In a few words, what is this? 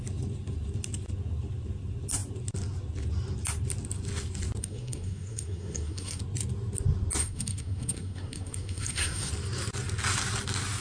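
plastic wrapper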